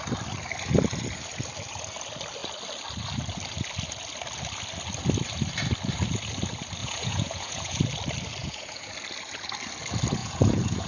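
Water from a mountain spring running and trickling as a steady hiss, broken by irregular low rumbling thumps.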